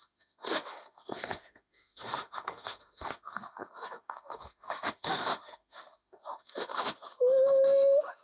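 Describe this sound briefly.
Paper packing wrap crinkling and tearing as it is pulled open by hand, in a run of short irregular crackles.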